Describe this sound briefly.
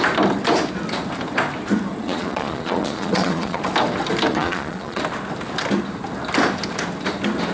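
Hailstorm: hailstones, some quarter-sized, pelting down in a dense, irregular stream of sharp hits over a steady hiss.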